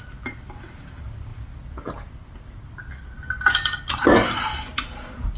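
A few faint small clicks, then an insulated tumbler set down on the tabletop about four seconds in with one sharp clink that rings briefly.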